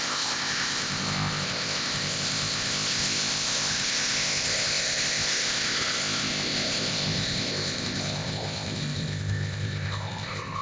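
1985 Ford F250 pickup's engine held at high revs under full load as it drags a weight-transfer pulling sled, a loud, steady drone that keeps the same pitch throughout.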